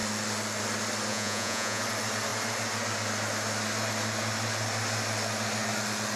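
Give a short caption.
Stihl backpack mist blower's two-stroke engine running steadily at a constant high speed, with the rush of air through its blower tube.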